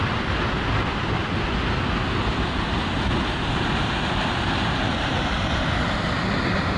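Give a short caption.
Steady rushing of a tall waterfall in heavy monsoon flow, with gusting wind buffeting the microphone.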